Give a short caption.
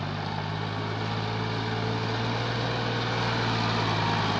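Massey Ferguson 260 tractor's diesel engine working hard as it hauls a heavily loaded trolley through sand, with the load enough to lift the tractor's front wheels. The engine note shifts in pitch.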